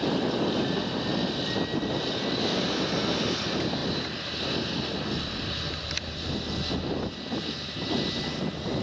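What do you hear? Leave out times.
Fendt 936 Vario tractor's six-cylinder diesel engine working steadily under load as it pulls a nine-furrow Lemken plough through the soil.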